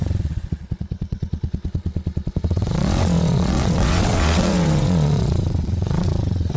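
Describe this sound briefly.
Bajaj Pulsar 220's single-cylinder engine running through an Akrapovic slip-on silencer with its dB killer removed.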